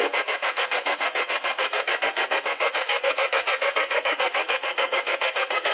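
Spirit box sweeping through radio frequencies: a rapid, choppy static cut into even pulses of about eight a second.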